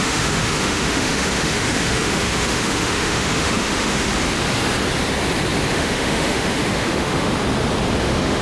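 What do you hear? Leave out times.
Waterfall plunging into churning whitewater: a loud, steady rush of falling water.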